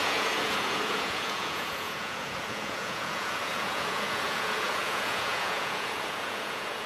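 Heritage passenger carriages rolling past close by as the train arrives: a steady rush of wheels on the rails that eases a little toward the end.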